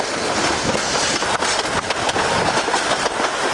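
A steam-hauled narrow-gauge Isle of Man Railway train running steadily, heard from aboard a carriage, with a dense run of wheel clicks over the rail joints.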